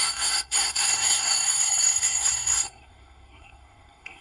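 Electric chainsaw-chain grinder's spinning wheel grinding a cutter tooth: a loud, high-pitched grinding screech with brief breaks in the first second. It cuts off suddenly about three seconds in, leaving a faint steady hum.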